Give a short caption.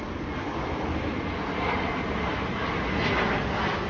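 Airbus A380's four jet engines at takeoff thrust during the takeoff roll: a steady, loud rushing noise with a faint high whine, growing a little louder, with several brief sharper swells.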